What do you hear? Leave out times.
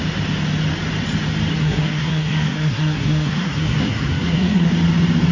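A steady low mechanical hum with a faint even hiss.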